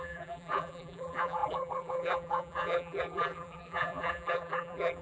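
Dogs barking, a quick run of short barks about four a second, starting about a second in.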